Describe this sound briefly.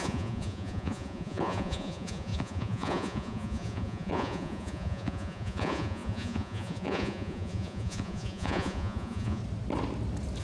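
Tennis racket hitting a tennis ball over and over on a hard court.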